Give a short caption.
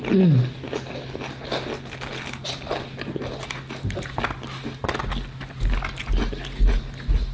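Close-up crunching and chewing of tortilla chips: irregular crisp bites and chews.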